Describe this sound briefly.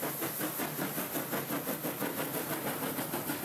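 SJ class E2 steam locomotive, built 1907, passing close by under steam.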